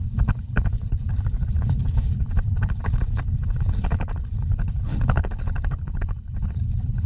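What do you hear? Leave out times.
Vehicle driving a rough dirt road, heard inside the cabin: a steady low rumble of engine and tyres with frequent irregular knocks and rattles from the bumpy surface.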